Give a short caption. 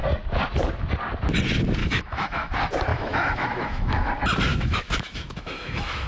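Rapid, heavy panting of a footballer sprinting with the ball, over running footsteps and wind rumble on a body-worn camera.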